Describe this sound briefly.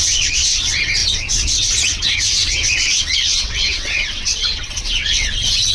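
A flock of caged lovebirds chirping and chattering continuously, many high, rapid calls overlapping.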